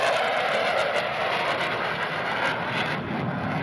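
F-16 fighter jet making a low pass, its jet engine loud and steady.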